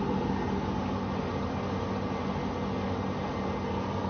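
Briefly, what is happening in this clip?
Empty front-loading washing machine drum spinning at steady speed, a constant motor hum on the spin of a quick wash.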